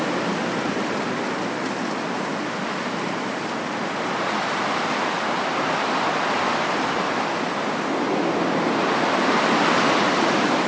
Wind, winter, strong, trees, cold, 08
Cold winter wind blowing, gust, conifer trees (2008). Zoom H2 internal mics.
cold, gusts, tree, wind, winter